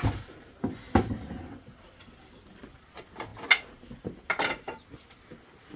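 Scattered light knocks, clatters and rubbing of household objects and wood being handled, with sharper knocks about a second in and again past the middle.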